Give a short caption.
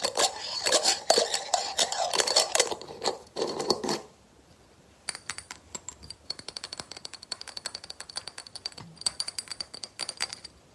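Fast fingertip and fingernail tapping on a small glass jar with a metal screw lid.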